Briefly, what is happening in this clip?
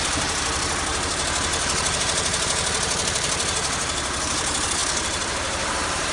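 Air-cooled KHD Deutz V8 diesel of a MAN KAT1 military truck running steadily.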